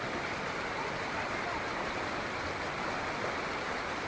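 Flash-flood water, a fast muddy torrent, rushing through a street in a steady, unbroken roar of water noise.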